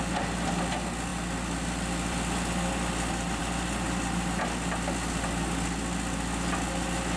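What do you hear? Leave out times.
New Holland LS190 skid steer's diesel engine running steadily while the machine drives and lifts its loader bucket, with only slight changes in its note under the hydraulic load.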